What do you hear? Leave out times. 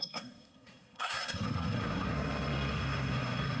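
A few clicks.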